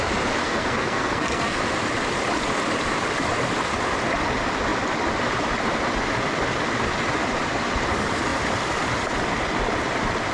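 Small mountain side stream splashing down a rocky cascade in a steady, even rush of water.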